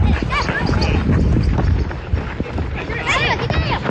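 Children's voices calling out on a soccer pitch: short high-pitched shouts about half a second in and again past three seconds, over a low outdoor rumble.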